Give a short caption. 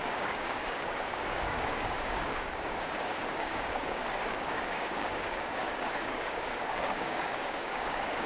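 Steady rushing of flowing water, a current running past rocks.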